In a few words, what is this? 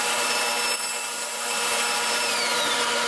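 table saw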